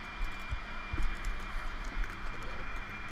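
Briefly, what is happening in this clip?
Computer keyboard keys and mouse buttons clicking in quick, irregular taps, over a steady faint high tone.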